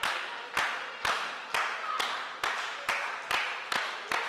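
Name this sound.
clapping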